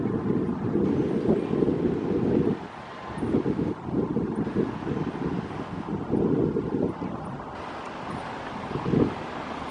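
Wind buffeting the camera microphone in gusts, a low rumbling rush that drops off about two and a half seconds in, returns, and eases toward the end.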